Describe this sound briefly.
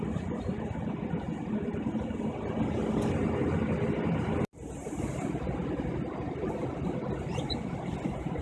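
Airliner cabin noise at a window seat beside a turbofan engine during descent.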